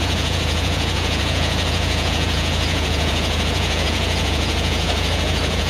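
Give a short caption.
JCB backhoe loader's diesel engine running steadily as its rear bucket digs into sand, with a constant mechanical hum.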